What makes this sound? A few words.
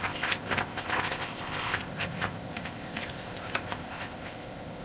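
paper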